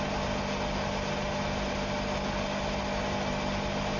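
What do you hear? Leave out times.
Kawasaki Versys 650's parallel-twin engine running at a steady cruise, its pitch holding nearly constant, with a continuous rush of noise from riding at speed.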